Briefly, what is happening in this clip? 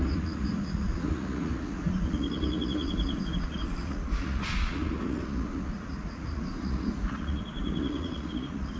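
Songbirds calling.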